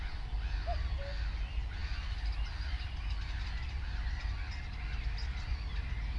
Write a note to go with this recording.
04:00 Berlin, Buch, Moorlinse - pond, wetland ambience